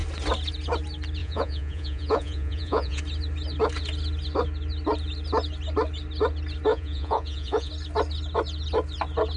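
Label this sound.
hen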